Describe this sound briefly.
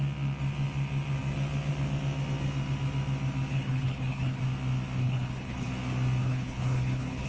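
A 1972 Ski-Doo Elan 250's two-stroke engine running under way on the snowmobile.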